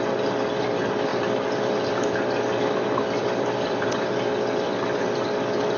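Steady mechanical hum of a small motor running in the background, holding a constant pitch and level, with a few faint ticks from a knife tip scraping around the end of a copper tube.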